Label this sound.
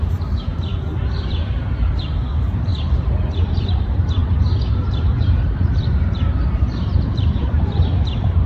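bird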